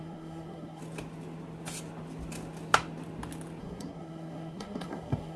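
Scattered small clicks and crinkles of hands handling a seasoning packet over a mixing bowl, with one sharp click about two and a half seconds in. A steady low hum runs underneath.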